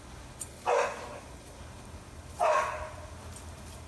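A dog barks twice: one short bark about a second in and another just before the three-second mark.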